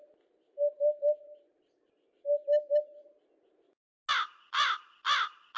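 Eurasian hoopoe giving its three-note 'oop-oop-oop' call twice, then a crow cawing five times, about two caws a second.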